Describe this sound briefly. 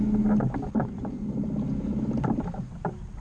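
A boat's motor humming steadily on choppy water, with a few sharp knocks against the hull.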